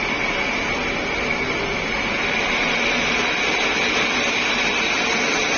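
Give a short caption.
A motor-driven machine running steadily.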